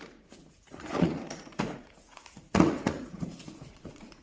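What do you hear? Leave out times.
Rubbing and scrubbing strokes on the plastic housing of a hammer drill.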